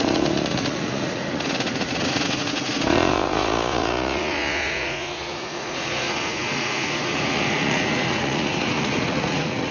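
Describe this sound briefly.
Tuned drag-racing motorcycle engines revving, their pitch rising and falling again and again.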